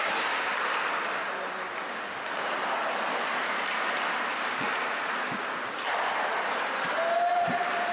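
Ice hockey play in an echoing indoor rink: skates scraping the ice and sticks working the puck. There are two sharp bangs against the boards, one just after the start and one about six seconds in, and a short held call near the end.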